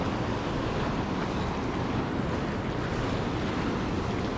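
Steady rushing noise of wind buffeting the microphone, mixed with the wash of moving river water.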